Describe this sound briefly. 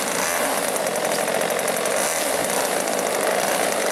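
MVVS 26cc two-stroke petrol engine in a Yak 54 RC model, running on the ground with its propeller turning.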